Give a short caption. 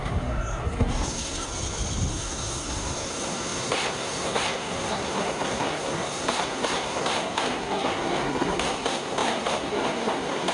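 New York City Subway R62A train pulling out of the station and running past, its wheels clattering over the rail joints in a rapid run of clicks.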